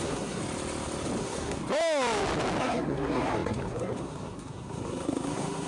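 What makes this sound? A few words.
dirt bike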